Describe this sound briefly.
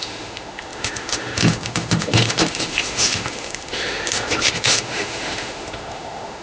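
Kitchen knife slicing through a cold-smoked mackerel and knocking on a plastic cutting board: irregular soft clicks and taps.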